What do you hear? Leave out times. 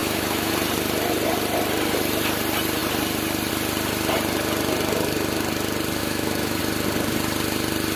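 Pressure washer spraying high-pressure water onto a car's engine bay: a steady hiss of spray over the washer's steady motor and pump hum.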